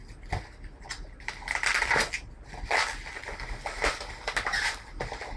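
Packing material in a shipping box crinkling and rustling as it is handled and pulled out, in irregular bursts with sharp crackles, the loudest about two and a half seconds in.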